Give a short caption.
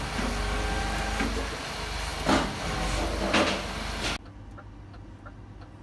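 Garbage truck engine running hard to drive its hydraulic loader crane as it lifts an underground refuse container.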